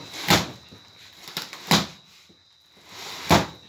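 Plastic packing strap around a cardboard carton being cut and pulled off, giving three sharp snaps about a second and a half apart, with rustling cardboard handling between them.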